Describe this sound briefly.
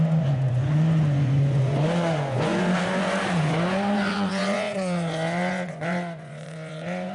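Rally car engines revving hard on a gravel stage, the pitch climbing and dropping again and again with gear changes and lifts off the throttle, with tyre noise on the loose gravel.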